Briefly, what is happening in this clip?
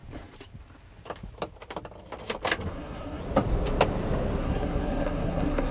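A few faint clicks and rattles.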